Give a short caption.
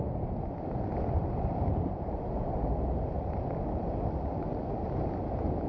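Wind rushing over the microphone during a parachute descent under canopy: a loud, steady noise.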